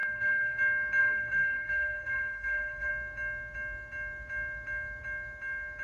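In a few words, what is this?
crossing bell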